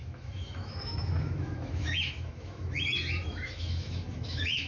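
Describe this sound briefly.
Cockatiels at a shared food dish giving four short, loud calls.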